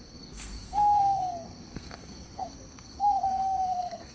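An owl hooting: two long, slightly falling hoots with a short note between, over steady cricket chirring.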